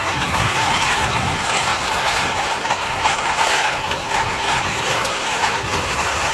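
Steady electrical and mechanical running hum with a thin whine, from a standing DB electric locomotive and a train of baggage trolleys being towed past, with light rattling. The whine steps to a lower note about four and a half seconds in.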